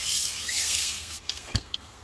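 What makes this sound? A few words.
fishing pole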